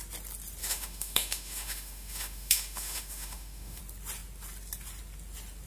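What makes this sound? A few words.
slime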